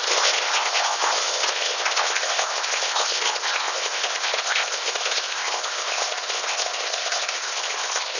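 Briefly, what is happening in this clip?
Pond stream water flowing and splashing, a steady rush of water with no low rumble.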